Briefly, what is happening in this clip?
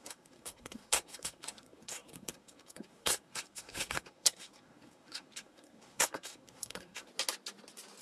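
Plastic Lego bricks clicking as small pieces are pressed together and picked out of a loose pile on a wooden tabletop.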